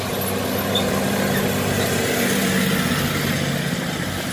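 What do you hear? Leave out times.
New Holland tractor running steadily under load as it pulls a seedbed cultivator through dry soil, the engine drone swelling and easing a little.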